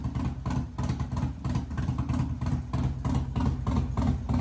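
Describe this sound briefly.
Custom bagger motorcycle's V-twin engine being started.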